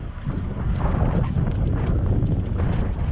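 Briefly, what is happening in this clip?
Wind buffeting an action camera's microphone while cycling at speed: a steady low rumble with gusty surges and pops, mixed with tyre and road noise.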